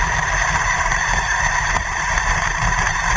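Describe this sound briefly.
Remote-control car driving across grass, heard from a camera on its roof: a steady motor whine over a rough rumble from the bumpy ground.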